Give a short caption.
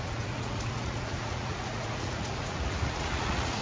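Steady rain falling, a dense even hiss of drops.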